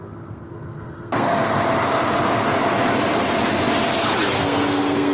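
Toyota Supra with a twin-turbocharged 5-litre Century V12 driving past at speed. The steady engine note comes in suddenly about a second in, over heavy tyre and wind noise, and drops in pitch as the car goes by about three and a half seconds in.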